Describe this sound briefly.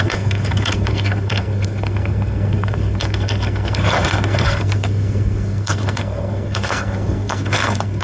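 Cables being handled and connectors plugged into a bare LCD TV controller board: irregular clicks, taps and rustles of plastic and metal plugs and wires, over a steady low hum.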